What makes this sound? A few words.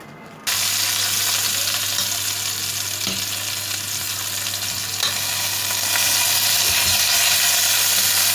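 frying food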